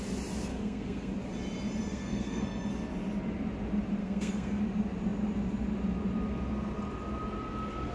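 Battery-electric Bustech ZDI bus standing at the stop: a steady hum from its electric drive and auxiliaries. A thin electric whine comes in about five and a half seconds in and rises slightly, and there is a brief hiss about four seconds in.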